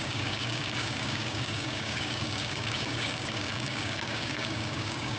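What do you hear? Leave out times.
Spaghetti, chicken and peppers sizzling in a hot frying pan while being stirred and tossed with a wooden spatula: steady frying with light scraping.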